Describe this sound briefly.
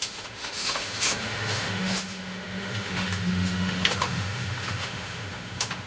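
Irregular clanks, clinks and knocks of metal tools and gear being picked up, moved about and rummaged through.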